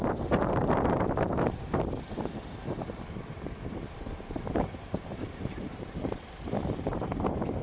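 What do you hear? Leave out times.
Wind buffeting the handheld camera's microphone.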